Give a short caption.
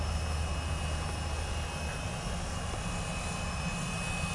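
Twin Rolls-Royce AE 3007 turbofans of an Embraer EMB-135LR regional jet at taxi power: a steady high whine over a constant rush of jet noise.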